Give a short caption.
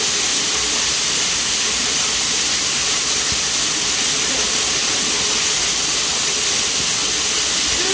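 Waterfall pouring into a cave mouth: a steady, even rush of falling water.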